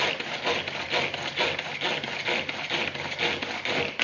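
Manual food chopper cutting up an onion and a garlic clove: a fast, even run of rasping strokes, several a second.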